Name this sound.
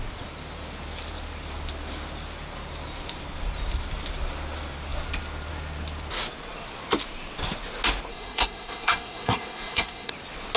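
clicks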